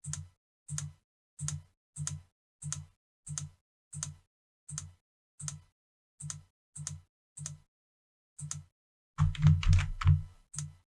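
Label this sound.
computer mouse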